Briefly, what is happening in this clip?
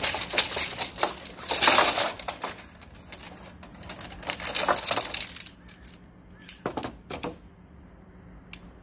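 Scattered knocks, clicks and short bursts of clatter, like objects being handled and set down, over a steady low hum.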